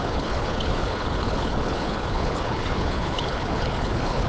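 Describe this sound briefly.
Steady rush of strong wind.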